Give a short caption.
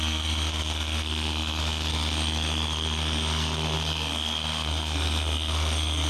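Griot's Garage G9 random orbital polisher running at speed 4 with a 5-inch backing plate and foam pad, working polish across a painted panel: a steady hum with a high whine.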